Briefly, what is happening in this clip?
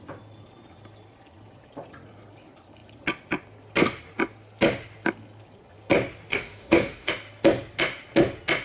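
Small hammer driving nails into a wooden plank.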